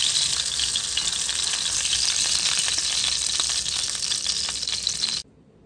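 A ground-meat patty sizzling and crackling in hot oil in a frying pan, a dense hiss full of fine pops. It cuts off suddenly near the end.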